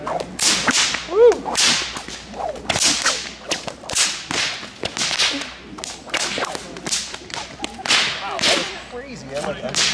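Two long whips being cracked over and over: sharp cracks, about two a second at an uneven pace, often in quick pairs as both whips crack close together.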